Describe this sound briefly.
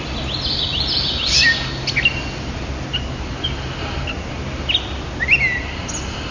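Gray catbird singing.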